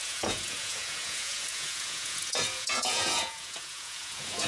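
Hiroshima-style okonomiyaki (batter crepe and cabbage) sizzling steadily in a frying pan. A click comes about half a second in, and a loud burst of clatter and sizzle around three seconds in as the metal lid comes off the pan, with another short clatter near the end.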